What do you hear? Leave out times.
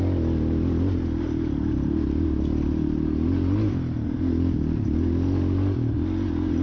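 Race ATV's engine running hard under load, its pitch rising and falling with the throttle through a cross-country race course, with occasional knocks from the machine over rough ground.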